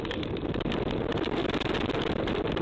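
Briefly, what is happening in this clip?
Steady rush of wind buffeting the microphone as a mountain bike rides fast down a rough dirt trail, with the bike rattling and ticking over stones throughout.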